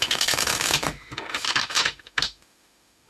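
Tarot cards being riffle-shuffled: a fast rattle of cards falling together for about a second, then a sparser run of card flicks, and a single short tap near the end as the deck is squared.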